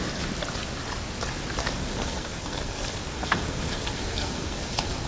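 Brown bear chewing and crunching food close to the trail camera: faint, irregular crunches over a steady hiss.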